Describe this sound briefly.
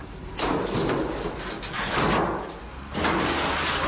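Old steel car hoods and body panels being dragged across a pickup truck bed and pulled out by hand: repeated clanks, knocks and scraping of thin sheet metal.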